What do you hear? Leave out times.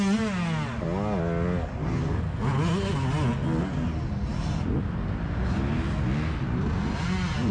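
Several dirt bike engines revving hard and overlapping as the bikes climb through deep mud ruts, the throttles opening and closing over and over.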